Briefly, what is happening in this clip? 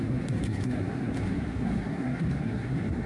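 Steady low background rumble with a few scattered sharp clicks of computer keyboard keys.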